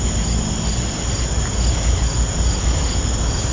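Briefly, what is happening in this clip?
Steady chorus of insects, several unbroken high trilling tones with one of them pulsing, over a low rumble.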